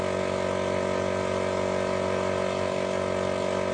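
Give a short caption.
Superworks direct-drive air compressor with a 2.5 hp electric motor running continuously as it pumps its 40-litre tank up from empty. A loud, steady mechanical drone with many even tones.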